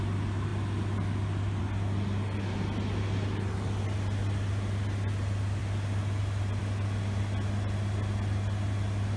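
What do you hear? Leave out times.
Light aircraft's piston engine and propeller heard from inside the cabin in flight: a loud, steady low drone with an even rushing hiss over it.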